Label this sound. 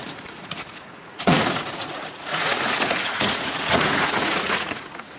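palm leaves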